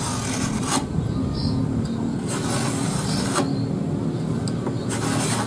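Marking knife drawn along the steel blade of a combination square, scoring a line into a wooden board: three scratchy strokes of about a second each, each ending in a sharp click, with one more click near the end. A steady low hum runs underneath.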